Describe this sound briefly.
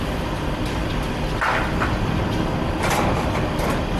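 Knocks and clanks of ratchet load straps being pulled off a truck trailer and dropped on its floor.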